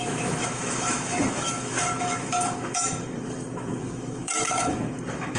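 A utensil scraping and tapping against a non-stick frying pan, knocking cooked meat crumbles out of it. It makes a series of light clinks with the pan ringing briefly, and a few sharper knocks about two and a half and four seconds in.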